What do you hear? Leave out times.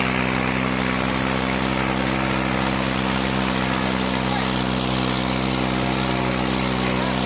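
New Holland 3630 tractor's three-cylinder diesel engine running hard and steady under heavy load as it drags a disc harrow through soil, its pitch holding almost constant with only slight wavers.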